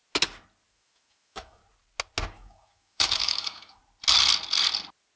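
Soft clicks and short rattles of plastic Lego Technic parts being handled and fitted together: a few single clicks, then two longer rattling stretches near the middle and end, and one last click.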